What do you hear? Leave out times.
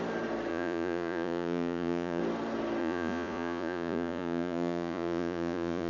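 Hoover Junior U1104 upright vacuum cleaner running steadily while pushed over carpet, a constant motor hum with a whine on top.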